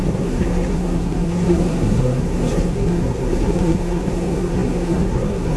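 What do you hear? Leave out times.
Boat's engine running steadily under way, a constant even hum, with wind buffeting the microphone.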